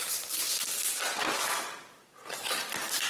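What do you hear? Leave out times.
Clear plastic shrink-wrap being torn open and peeled off a phone box.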